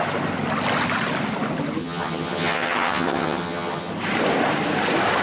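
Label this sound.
waves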